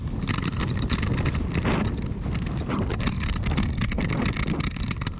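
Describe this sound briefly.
Bicycle riding over asphalt, heard from a camera on the bike: wind rumbling on the microphone, with tyre noise and frequent small rattles and knocks from the frame over the road surface.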